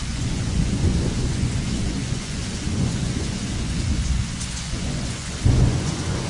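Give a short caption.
Thunderstorm: steady rain with a continuous low rumble of thunder.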